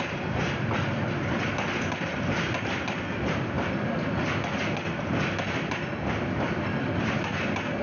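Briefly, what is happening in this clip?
Passenger coaches of a Bangladesh Railway intercity train rolling past, their steel wheels clattering over the rail joints in a steady rush of noise.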